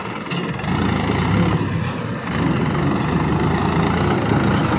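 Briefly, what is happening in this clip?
Mahindra tractor's diesel engine running as it pulls a trolley loaded with earth.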